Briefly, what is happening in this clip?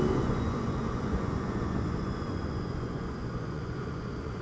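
Honda VFR800 V4 motorcycle engine under way, the engine note rising several times as the bike accelerates, with steady wind rush on a helmet-mounted microphone.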